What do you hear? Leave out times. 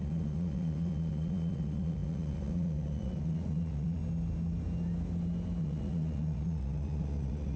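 Cabin sound of a McDonnell Douglas MD-82's tail-mounted Pratt & Whitney JT8D turbofans after landing, heard from a rear window seat.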